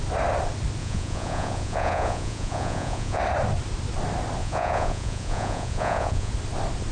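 A sleeping child breathing quietly: soft, regular in-and-out breaths, a weaker and a stronger puff about every one and a half seconds, over a faint low rumble.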